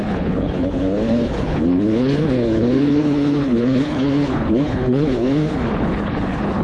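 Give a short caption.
Enduro dirt-bike engine heard from the rider's helmet, revving up and falling back over and over as the bike accelerates, shifts and slows along a trail.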